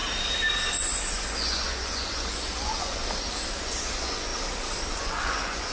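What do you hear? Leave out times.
Woodland ambience.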